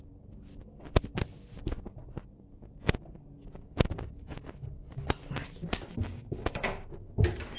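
Irregular knocks, taps and rustling from a handheld phone being moved about, with footsteps on a laminate floor. The loudest, longer rustle comes near the end.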